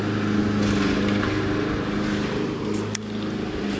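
Steady motor hum from the bass boat, most likely its bow-mounted electric trolling motor holding the boat while fishing, with a single sharp click about three seconds in.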